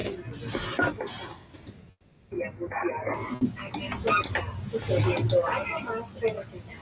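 Indistinct, low speech coming through a video call, broken by a few sharp clicks or clinks in the second half.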